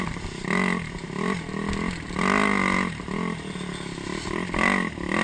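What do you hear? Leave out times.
Dirt bike engine heard at close range, revving up and dropping off again and again as the throttle is opened and closed on a twisting trail.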